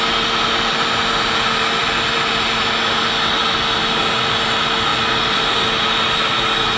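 Electric heat gun running steadily, its fan blowing hot air with a constant motor whine, melting powder paint onto a lead buzzbait head.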